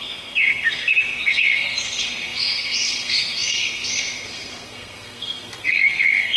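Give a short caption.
Songbirds chirping.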